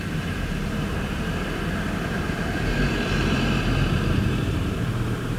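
E57 motor siren's rotor coasting down after the fire-alarm signal: a steady low whir with faint high tones. A rumbling swell builds to its loudest about three and a half seconds in and eases off again.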